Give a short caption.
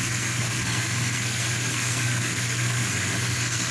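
Chicken pieces frying in oil in a nonstick pot: a steady sizzling hiss over a low steady hum.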